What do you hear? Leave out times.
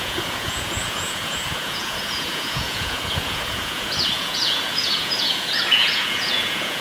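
A bird calling a quick series of about seven high, downward-sweeping notes, over a steady high hiss from the surroundings, with a few faint very high chirps before and after.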